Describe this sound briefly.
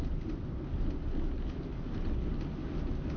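Wind buffeting an action camera's microphone while riding a bicycle, mixed with tyres rolling on asphalt: a steady low rumble.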